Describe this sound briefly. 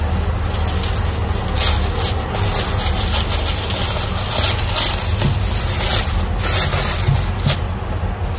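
Plastic cling film crinkling and rustling as it is peeled off a mochi ice cream ball, with irregular sharper crackles.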